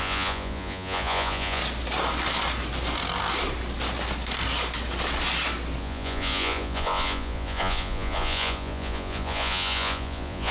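Shop rag rubbing and wiping over the aluminium bearing saddles of an engine bed plate while cleaning it: a string of short scuffing rubs, with one sharp light knock about halfway through.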